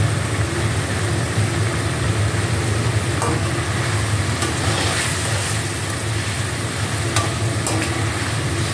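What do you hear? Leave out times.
Goat-meat curry frying in an iron karahi, a steady sizzle as it is stirred and turned with a metal spatula. The spatula clicks against the pan now and then.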